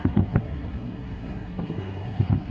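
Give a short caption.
Distant fireworks going off: a run of low booms and thuds.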